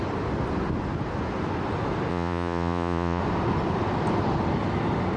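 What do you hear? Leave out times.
Jet engine noise of an arriving Airbus A319 airliner, a steady rushing sound that slowly grows louder.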